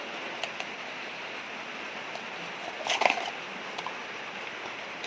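Light clicks and taps from handling a small cardboard smartwatch box while the watch is pulled out of its cutout, over a steady hiss. About three seconds in, a brief call lasting under half a second, the loudest sound in the stretch.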